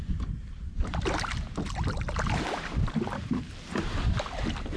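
Irregular knocks and bumps on a kayak, with faint water sounds, as a freshly hooked King George whiting is brought aboard.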